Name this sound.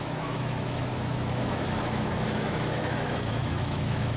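vehicle engine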